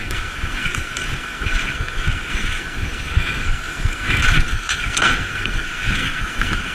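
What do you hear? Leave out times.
Movement noise of a player carrying an airsoft rifle: irregular footsteps and rustling of clothing and gear.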